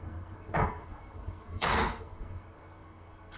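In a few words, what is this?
knocking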